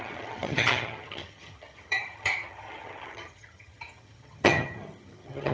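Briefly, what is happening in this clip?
Kitchen handling clatter: irregular knocks and bumps as a glass bottle and drinking glass are picked up and set down.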